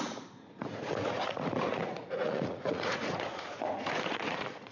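Cardboard shipping box being opened and white paper wrapping crinkled and pulled apart by hand: a run of irregular rustles and crackles.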